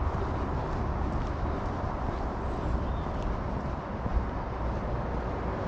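Steady low outdoor rumble of distant road traffic, with no single sound standing out.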